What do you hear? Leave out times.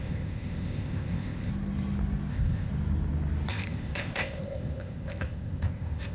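Handling knocks and clicks of a black plastic spray-paint can cap on a wooden table.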